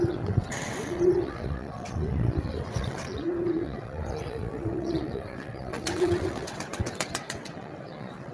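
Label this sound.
pigeon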